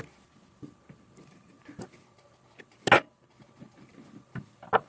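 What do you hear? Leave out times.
Scattered small clicks and taps of needle-nose pliers and wire jumpers being worked on a screw terminal strip of a circuit board.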